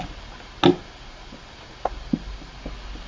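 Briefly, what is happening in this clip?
A few sharp, irregularly spaced clicks from a computer mouse.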